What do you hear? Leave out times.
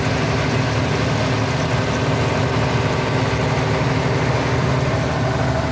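Diesel generator engine running at a steady speed.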